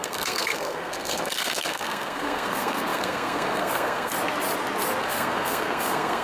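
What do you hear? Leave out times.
Aerosol spray-paint can spraying in short hissing bursts.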